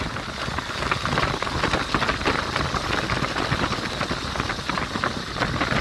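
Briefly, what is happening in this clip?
Wind rushing over the microphone and tyre noise from a moving car: a steady rushing hiss dotted with many small crackles.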